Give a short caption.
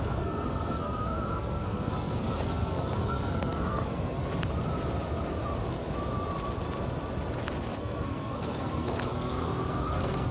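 Bajaj Pulsar NS 200 motorcycle's single-cylinder engine running under way, its pitch rising and falling with the throttle, over a steady rush of wind and road noise.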